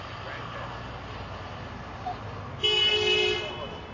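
A car horn honks once, a single steady blast just under a second long, about three seconds in, over background voices and a low traffic rumble.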